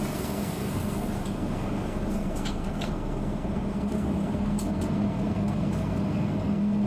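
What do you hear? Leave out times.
Mercedes-Benz Citaro G articulated bus with Voith automatic gearbox heard from inside the passenger cabin while driving: a steady engine and drivetrain drone at an even pitch over road rumble and light interior rattles.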